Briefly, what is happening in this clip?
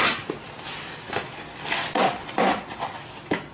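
Irregular light knocks and clicks.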